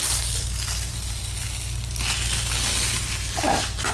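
Clear adhesive strip being peeled off the skin at the hairline, a rough tearing sound. There is a brief burst right at the start and a longer spell of tearing in the second half.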